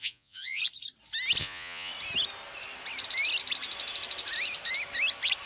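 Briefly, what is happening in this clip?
A busy chorus of tepus babbler calls.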